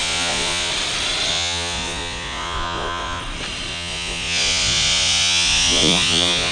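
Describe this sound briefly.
Scuba breathing through a regulator: two long hisses of air.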